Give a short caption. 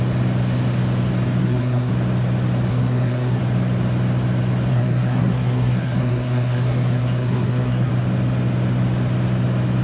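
Small propeller plane's engine and propeller droning steadily, heard from inside the cabin as a constant low hum.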